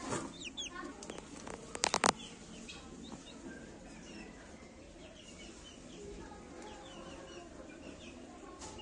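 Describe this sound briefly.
Mixed poultry flock of hens, guineafowl and quail calling: hens clucking softly among rapid runs of short, high chirping calls.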